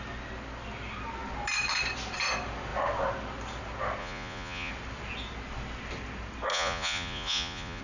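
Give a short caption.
Fork, ceramic plate and stainless steel pan clinking together as cooked fish is served out.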